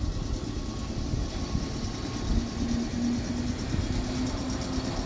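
Yellow JR West electric commuter train running slowly past on the tracks: a steady low rumble, with a faint hum that comes and goes from about halfway through.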